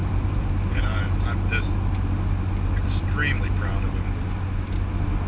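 Steady low road and engine drone inside a moving car's cabin while driving on a highway, with a few brief sounds from the driver's voice.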